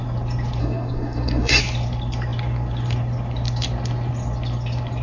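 Small flush cutters snipping the plastic hub of a singing fish's nylon crown gear: one sharp snap about one and a half seconds in, amid faint clicks of handling. A low steady hum runs underneath.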